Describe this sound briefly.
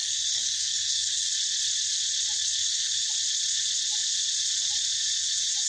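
A loud, steady, high-pitched insect chorus shrilling on without a break.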